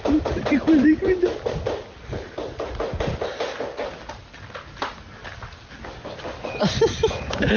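Indistinct voices of people talking, clearer in the first second and again near the end, with quieter mixed sound in between.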